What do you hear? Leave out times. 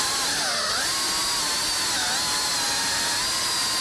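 FPV quadcopter's brushless motors and propellers whining.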